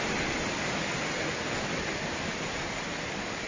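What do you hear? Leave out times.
Waterfall rushing.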